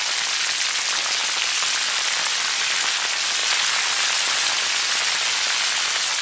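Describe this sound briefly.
Corned beef and scrambled egg sizzling in a frying pan.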